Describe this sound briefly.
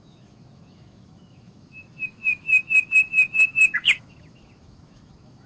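Wild birds calling.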